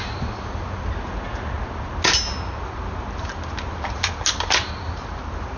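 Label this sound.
airsoft rifle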